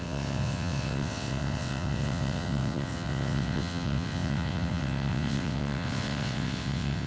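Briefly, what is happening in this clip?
Claas Jaguar 870 self-propelled forage harvester chopping grass from the swath under load, with the tractor pulling the silage wagon alongside: a steady, heavy diesel drone.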